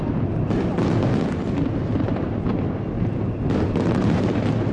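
Aerial fireworks shells bursting in quick succession, a dense run of bangs and crackles. The heaviest volleys come about a second in and again near four seconds.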